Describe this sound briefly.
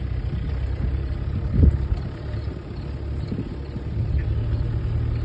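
Vehicle engine running with a steady low rumble while it moves slowly along a rough grassy track.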